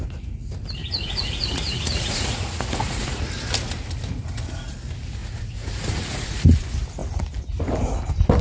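Footsteps and leafy branches brushing against the phone as it is pushed through a bush, with a quick run of high chirps about a second in and a sharp thump about six seconds in.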